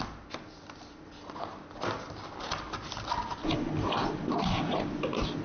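Hands handling and opening a cardboard box: the card rubs and scrapes, with scattered taps and clicks from the lid and its tabs, busier in the second half.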